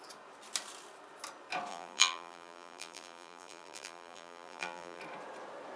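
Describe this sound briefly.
Small benchtop metal milling machine running while a number 7 drill bores through a brass piece.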